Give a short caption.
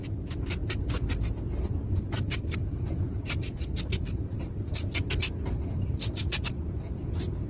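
Putty knife scraping and tapping as wall putty is scooped from a tub and spread over a damaged wall: short, irregular clicks and scrapes over a low steady hum.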